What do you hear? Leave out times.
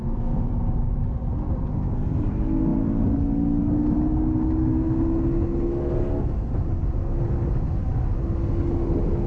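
BMW E92 M3's 4.0-litre V8 heard from inside the cabin at lap pace.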